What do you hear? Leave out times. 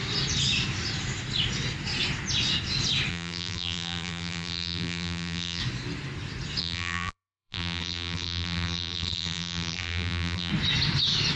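Many small birds chirping busily, short repeated high chirps.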